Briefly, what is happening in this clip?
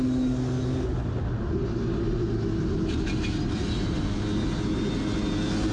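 Lambretta racing scooter's two-stroke single-cylinder engine under hard acceleration, heard onboard.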